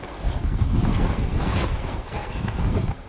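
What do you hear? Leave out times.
A person crawling over loose rock in a narrow cave passage: clothing rubbing against the camera and knees and gloved hands scraping and knocking on stones.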